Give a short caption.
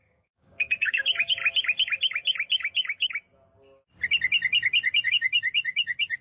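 Yellow-vented bulbul singing: first a string of short, varied chirping notes.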